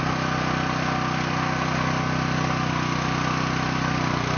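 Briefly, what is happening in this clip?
Small engine of a Scorpion 900 compact 4x4 mini backhoe running steadily while the machine digs a trench.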